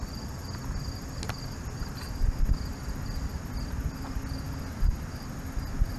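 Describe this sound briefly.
Steady high insect chorus of summer-evening trilling, running through the whole stretch.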